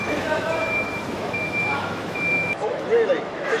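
Forklift reversing alarm beeping: a single high-pitched tone repeating at an even pace, a little over one beep a second, that stops about three seconds in.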